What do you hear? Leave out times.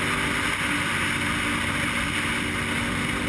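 KTM motorcycle engine running under way, its revs rising and falling with the throttle, over a steady rush of wind at the helmet.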